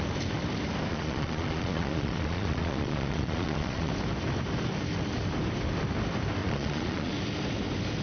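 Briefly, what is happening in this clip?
Wind rushing over the microphone of a moving motorcycle, with its engine running underneath.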